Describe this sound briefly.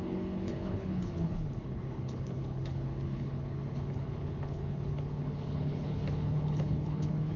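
Hyundai Getz 1.4 litre DOHC 16-valve four-cylinder engine pulling at full throttle from a standstill through a five-speed manual, heard from inside the cabin.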